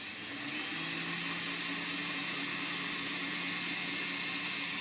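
Motor of an N-scale Kato GEVO model locomotive running under heavy load, a steady hum with a hiss over it that comes up about half a second in. The locomotive is straining to start a 31-car train and only slowly gets it moving.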